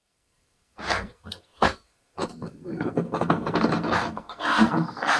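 Two knocks, then a rough scraping and rolling noise in uneven surges as a Honda EU3000is inverter generator is pulled across the floor.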